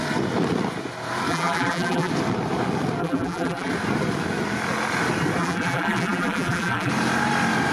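Mercedes G-class Gelandewagen's engine running under load as it pushes through deep snow, with wind buffeting the microphone; the engine note comes through more steadily in the second half.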